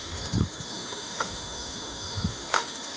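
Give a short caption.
Steady chirring of insects such as crickets.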